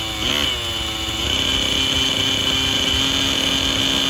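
OS 55 AG two-stroke glow engine with a Power Boost tuned pipe on a nitro RC helicopter: a quick throttle blip that rises and falls in pitch about half a second in, then the engine settles into a steady idle with a high whine over it. The idle is clean and is not loading up.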